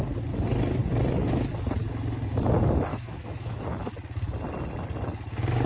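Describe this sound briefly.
Quad (ATV) engine running as the machine is ridden over rough ground.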